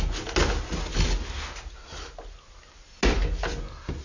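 Knocks and clunks of a foldable mobility scooter's frame halves and floor panel being handled and fitted together, a few light knocks at first, then one loud knock a little over three seconds in.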